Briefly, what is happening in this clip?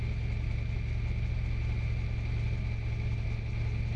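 Small aircraft's engine and propeller droning steadily in flight.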